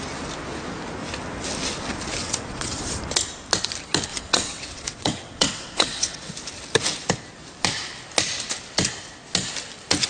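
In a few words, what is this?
wood chopping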